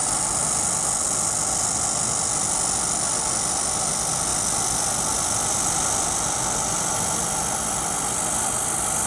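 Handheld 1000 W fiber laser welder running a wobbling weld along a fillet joint with filler wire fed in: a steady hiss that starts abruptly and cuts off sharply near the end.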